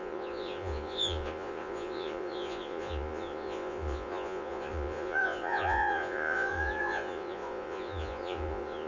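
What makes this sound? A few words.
chicken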